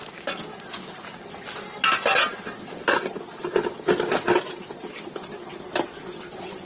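Aluminium pot lid set onto an aluminium cooking pot and shifted into place. Metal clatters on metal, loudest about two seconds in, with more clinks and rattles a second or two later and a light tap near the end. The lid rings briefly after the strikes.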